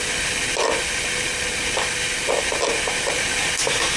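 Hand screwdriver driving a wood screw into a wooden chair frame: a few irregular small clicks and creaks as the screw is turned, the loudest about a second in.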